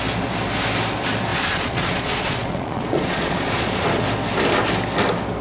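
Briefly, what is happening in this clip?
Plastic packing material, air pillows and bubble wrap, crinkling and crackling as it is handled and squeezed, with a few sharper cracks.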